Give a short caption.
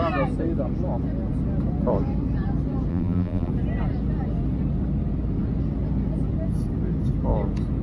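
Steady low drone of a jet airliner's cabin in descent, engines and airflow.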